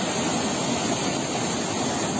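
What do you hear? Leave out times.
Water from a rain-swollen tank spilling over a stone check-dam weir and rushing down the spillway, a steady unbroken rush.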